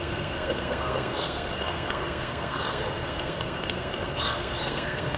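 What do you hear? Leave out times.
Short bird chirps scattered over a faint outdoor background.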